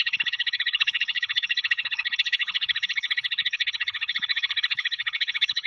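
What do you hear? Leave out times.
A recording of bush quail calls played back as a hunting lure. A quick run of rapid notes gives way to several spaced notes.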